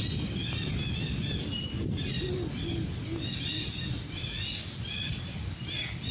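Small birds chirping over and over above a low steady rumble of outdoor noise, with a single soft knock about two seconds in.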